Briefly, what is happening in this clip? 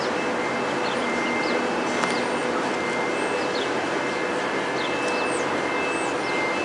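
Steady background noise with a faint constant whine, and short, falling high chirps of small birds scattered throughout.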